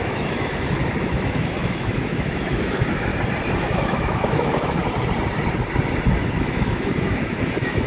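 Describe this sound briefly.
SBB Cargo class 482 electric locomotive and its intermodal freight train running past on the main line.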